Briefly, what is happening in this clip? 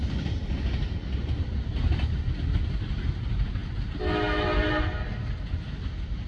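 CSX freight train rolling past, the cars' wheels rumbling and clacking over the rail joints. The locomotive's horn sounds in blasts.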